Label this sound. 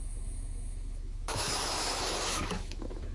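cardboard box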